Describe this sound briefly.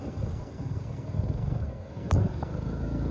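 Wind buffeting the microphone of a motorcycle-mounted camera on the move, over a low rumble.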